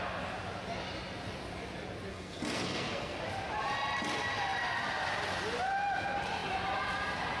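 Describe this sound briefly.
Two sharp bangs.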